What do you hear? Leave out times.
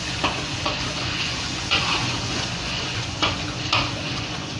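Chilli paste and sauces frying in a hot wok with a steady sizzle.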